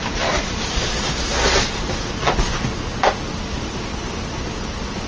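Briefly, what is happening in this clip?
A long cardboard box being opened and handled: cardboard rubbing and scraping.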